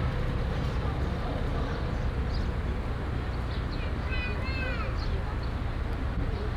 In the streets of the tribe, Traffic sound, Dog barking, Bird cry
Jinfeng Township, 東64鄉道, 3 April 2018, ~16:00